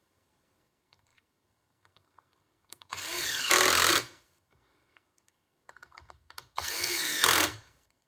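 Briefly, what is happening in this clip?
Cordless drill running in three short bursts, its motor pitch rising and falling, turning the long screws that hold the wooden mold clamp together. A few faint knocks come before the first burst.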